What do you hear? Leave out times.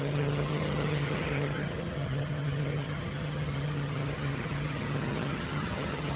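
Steady road traffic on a busy multi-lane street.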